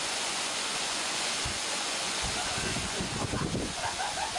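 Waterfall pouring steadily onto a mossy rock, a dense rushing hiss of falling water and spray. Low rumbling joins in from about two seconds in, with faint voices near the end.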